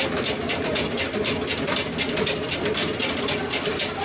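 Automatic screw-capping machine on an oil-bottling line running: a steady machine hum under rapid, irregular clicks and clacks as bottles move along the conveyor through the capping heads.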